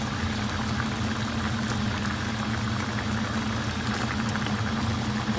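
Creamy tomato-and-cream seafood sauce simmering and bubbling in a stainless steel pan on a gas burner, a steady fine crackle over a low hum.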